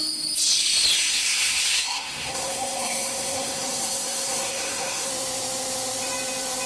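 Five-axis CNC milling machine cutting a metal cylinder head with an end mill. A loud hiss for the first two seconds or so, then the spindle and cut settle into a steady whine made of several held tones.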